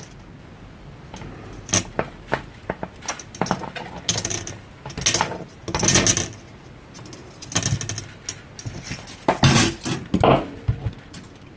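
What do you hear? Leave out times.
Thin silver-plated copper wire being wrapped by hand around a thicker wire.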